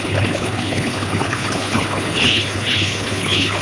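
Water from a garden hose pouring steadily into a plastic tub of millet seed, a continuous splashing trickle. A few short bird calls come through in the second half.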